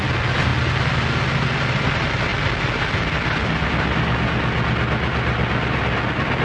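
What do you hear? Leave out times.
Dense, crackling noise with a low steady hum underneath.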